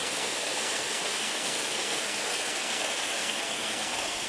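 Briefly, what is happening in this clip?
Water rushing over a small concrete weir and tumbling down a rocky cascade into a stream: a steady, loud rushing noise.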